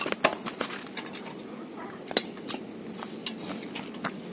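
Irregular sharp clicks and light taps of hand work on a motorcycle exhaust as it is fitted, over a steady low background noise.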